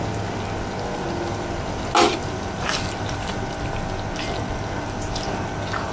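A spatula knocks sharply once against a wok about one and a half seconds in, then gives a few faint taps and scrapes as it stirs ground almond into a thick, wet curry, over a steady low hum. The sound cuts out briefly near the end.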